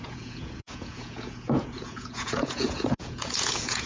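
Close-up chewing of a gummy marshmallow pop. Quiet at first, then one sharp, loud smack just under two seconds in, followed by a run of crackly, sticky mouth sounds.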